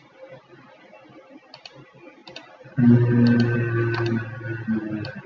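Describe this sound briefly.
Sparse, quiet computer mouse clicks.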